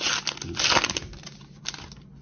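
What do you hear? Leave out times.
A trading card pack wrapper is torn open and crinkled in the hands.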